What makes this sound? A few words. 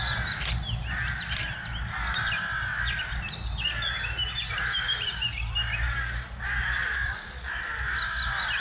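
bird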